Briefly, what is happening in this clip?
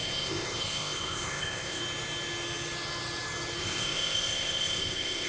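Handheld 12-volt car vacuum, a combination vacuum and air pump that plugs into the cigarette lighter, running steadily as it sucks debris off the van's carpet: a constant motor hum with a thin high whine above it.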